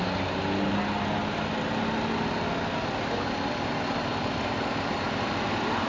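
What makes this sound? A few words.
truck engine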